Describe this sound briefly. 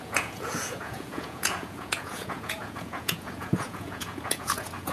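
Close-up eating sounds as a man chews cooked duck offal and feet by hand.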